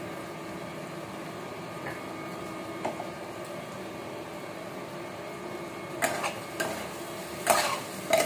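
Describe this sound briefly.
Paneer bhurji frying quietly in a steel pot with a steady hiss.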